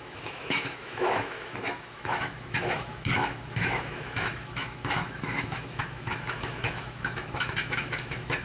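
Metal fork mashing banana and egg in a plastic mixing bowl, making irregular clicks, taps and scrapes against the bowl.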